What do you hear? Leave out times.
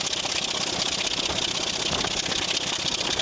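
Sulzer six-cylinder diesel engine of a British Rail Class 26 locomotive working steadily under way, heard close by over a steady rush of wind and running noise from the moving train.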